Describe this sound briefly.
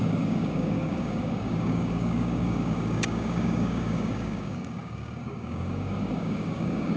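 JCB backhoe loader's diesel engine running under working load, its note swelling and sagging repeatedly as the digging hydraulics are worked.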